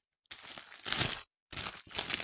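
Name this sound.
plastic packaging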